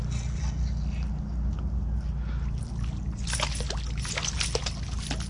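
A hooked trout thrashing at the surface and splashing, starting about three and a half seconds in and lasting about two seconds, over a steady low hum.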